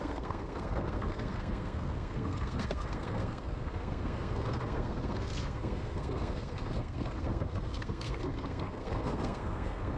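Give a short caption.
Wind buffeting the microphone of a camera on a mountain bike riding down a rough trail, over a steady rumble of the tyres, with scattered knocks from the bike over bumps.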